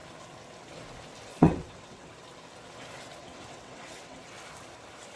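Lamb kidney curry simmering in a pan as chopped tomato is tipped in and stirred with a wooden spoon. A single sharp knock about a second in.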